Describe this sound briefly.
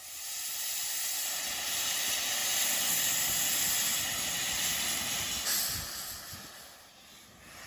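Narrow-gauge saddle-tank steam locomotive No.1 'Talyllyn' hissing steam.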